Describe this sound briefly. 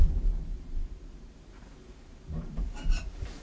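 Antique Luth & Rosén elevator running with a steady low rumble.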